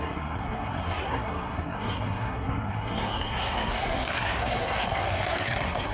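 Electric RC car running on asphalt: motor and tyre noise over a steady background, growing louder from about three and a half seconds in for a couple of seconds.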